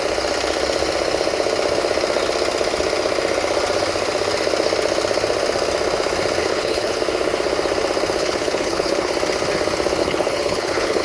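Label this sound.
diesel locomotive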